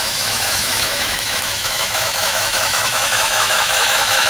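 Battery-powered Tomy toy steam locomotive running along plastic track: its small motor and gears whirring steadily with a light rattle of the cars, getting slightly louder toward the end.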